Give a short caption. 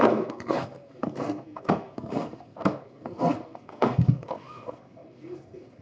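Shrink-wrapped Panini Pantheon card boxes being handled, shuffled and set down on a stack.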